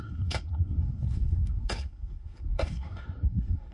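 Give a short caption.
Pickaxe and shovel digging in rocky soil: many sharp, irregular strikes of metal tool on stone and earth, a few giving a short metallic ring.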